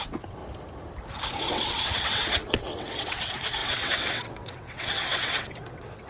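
Fishing reel ratcheting in two long runs, the second shorter, while a hooked fish is played on the line.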